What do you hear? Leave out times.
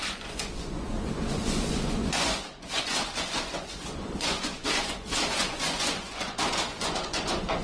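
A brown paper bag crinkling and rustling in irregular runs of sharp crackles.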